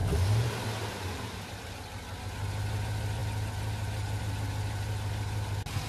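Chevrolet Tahoe PPV's 5.3 V8, fitted with a stage 2 cam and a Magnaflow exhaust, idling with a short rev just after the start, then settling back to a steady idle.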